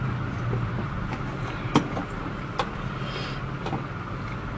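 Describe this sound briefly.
Wooden spoon mixing rice in a stainless steel bowl, with a few sharp clicks of the spoon against the metal.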